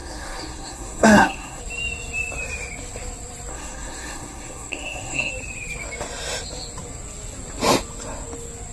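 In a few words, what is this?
insects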